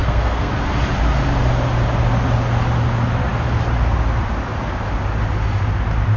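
Steady, unbroken noise of road traffic on the Highway 23 freeway, with a constant low hum underneath.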